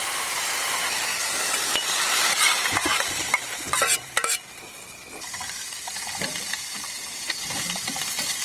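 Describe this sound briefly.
Beef frying in hot oil in a small camping pot on a gas-canister stove: a steady sizzle with the clicks and scrapes of a utensil stirring against the metal.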